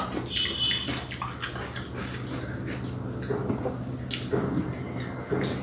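Hand-eating sounds: fingers squishing and mixing soft dhido in a metal plate, with scattered small wet smacks and clicks of chewing. A faint steady hum runs underneath.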